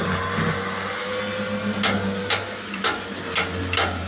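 HO scale model locomotive running on the layout: its small electric motor hums steadily, and from about halfway through its wheels click over the rail joints about twice a second.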